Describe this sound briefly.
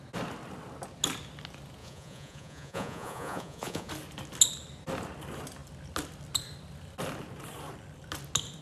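BMX bike knocking and clanking.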